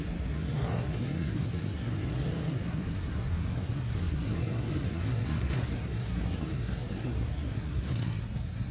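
A column of motorcycles, cruisers and a sidecar outfit among them, riding slowly past one after another; their engines make a steady, low-pitched sound that runs on without a break.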